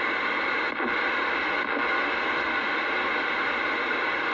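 Steady static hiss from a Galaxy CB radio's speaker between transmissions, with two brief chirps falling in pitch about one and two seconds in.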